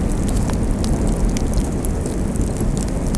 Royal National Park, NSW, Australia - campfire by marley lagoon
a small fire crackling underneath the tea tree's.